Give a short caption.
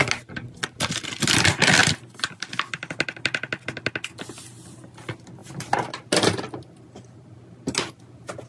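Kitchen prep handling sounds: scattered clicks and taps of a metal spoon and glass measuring cup, with bursts of rustling as packets are handled and powders are tipped into a plastic mixing bowl.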